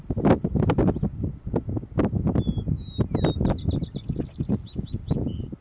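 Strong wind buffeting the microphone in gusts, over which a sparrow sings: three high separate notes about halfway in, then a fast high trill and a few trailing notes. The sound cuts off suddenly at the end.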